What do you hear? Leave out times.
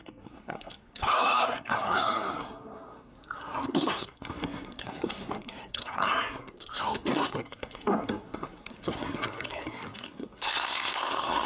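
Close-miked slurping of ramyeon broth from a spoon and chewing.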